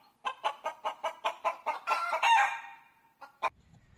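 Chicken clucking: a quick run of short clucks, about six a second, then one louder, longer cackle, and two more single clucks.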